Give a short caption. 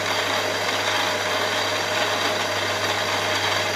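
Milling machine running.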